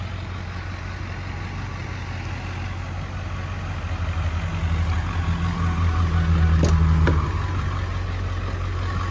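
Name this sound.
diesel engine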